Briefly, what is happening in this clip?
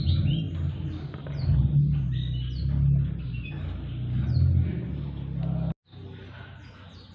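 Caged black-throated canaries (blackthroats) singing: a busy run of short chirps and quick high downslurred notes, over a steady low hum.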